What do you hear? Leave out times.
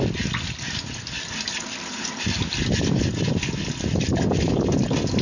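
Tap water running into and splashing off a clay pot as it is rinsed and rubbed by hand in a steel sink.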